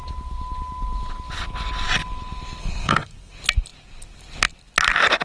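A low steady rumble inside a vehicle with a thin steady tone above it, both dropping away about three seconds in. Then come four or five sharp knocks and clunks, with quiet gaps between them, as the camera is moved about.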